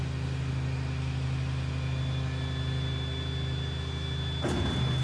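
Engine of a Dongfeng refuse compactor truck running steadily to drive the hydraulic packer plate through its compaction stroke. A faint high whine joins about halfway, and a sharp clunk from the mechanism comes near the end.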